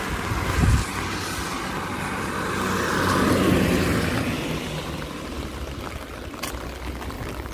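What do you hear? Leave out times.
Steady rain falling on a wet street and pavement.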